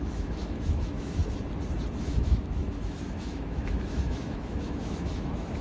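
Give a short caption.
Steady low rumble of a large railway station platform's ambience.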